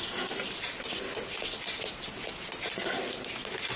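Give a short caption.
Hands working wires and the white power cord into a plastic wire clip at a refrigerator compressor's start relay.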